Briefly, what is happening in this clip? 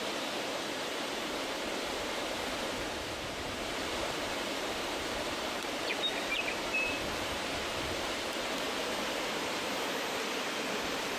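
River water rushing steadily over rapids.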